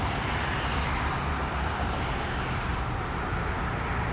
Colorado Springs, CO, USA - Under Snow: I-25 Pedestrian Bridge
Recorded with a pair of DPA 4060s and a Marantz PMD661.